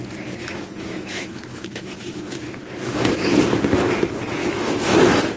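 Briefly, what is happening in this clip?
Rustling and handling noise with a few soft clicks from a phone being swung about.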